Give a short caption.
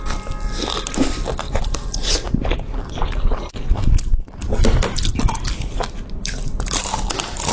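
Close-miked crunching of crispy deep-fried batter being bitten and chewed, a steady run of irregular crackly crunches.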